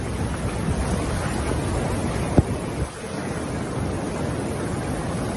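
Floodwater rushing in a fast torrent down a street, a steady rushing noise with no let-up. A single sharp knock sounds about two and a half seconds in.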